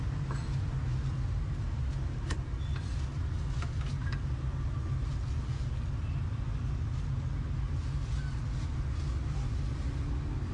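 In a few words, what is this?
cleaver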